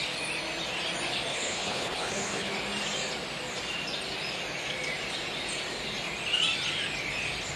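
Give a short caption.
A flock of common starlings chattering without a break: a dense mix of whistles, squeaks and clicks, with louder bursts of calls now and then.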